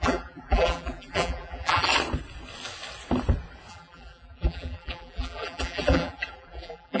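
Cardboard trading-card hobby box and its foil card packs being handled on a table: a string of sharp knocks and taps as the box is moved, set down and opened, with rustling as the packs are tipped out.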